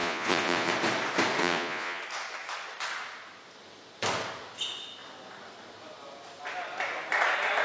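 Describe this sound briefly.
Table tennis ball clicks sharply off bat and table a few times in a large hall.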